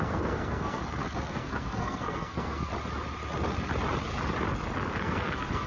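Wind buffeting the microphone of a moving motorcycle, with a low rumble of engine and road noise underneath.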